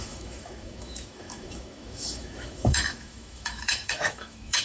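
Metal spoon and fork clinking against a dinner plate while eating: about four short clinks in the last two seconds, the first the loudest.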